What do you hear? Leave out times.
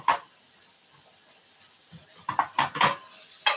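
Wooden spoon stirring and scraping diced vegetables around a non-stick frying pan: scattered knocks and scrapes.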